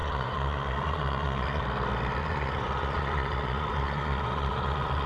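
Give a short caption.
Belarus 510 tractor's diesel engine working hard to pull a fully loaded earth trolley, with a front-loader tractor's engine pushing from behind.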